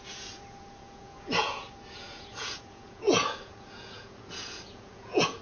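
A man breathing out forcefully with a short voiced 'hah' that drops in pitch, four times, with softer breaths in between, as he bends forward at the waist in a stretch.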